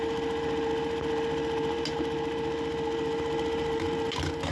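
Juki 761 industrial buttonholing machine sewing a test buttonhole: rapid, even stitching over the steady hum of its motor, with two sharp knocks near the end.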